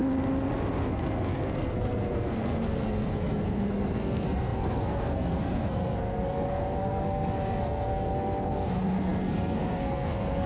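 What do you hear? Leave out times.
BMW S1000RR inline-four engine running at speed through a series of bends.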